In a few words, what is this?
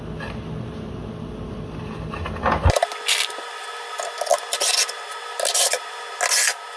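speaker parts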